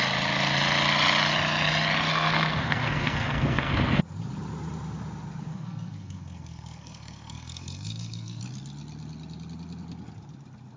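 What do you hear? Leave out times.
Engine of a V8-swapped tractor running loud, its pitch shifting.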